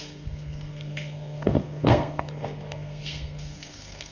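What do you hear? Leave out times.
Chopped onion and garlic frying in a little oil in a nonstick pot, sizzling.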